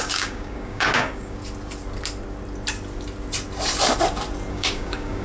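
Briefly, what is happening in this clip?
Carbonated water poured from a plastic bottle over ice cubes into a glass of melon syrup.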